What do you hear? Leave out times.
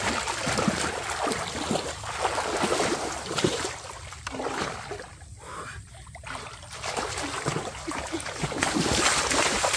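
Muddy water splashing and sloshing as a person wades and churns through a shallow pool with hands and legs.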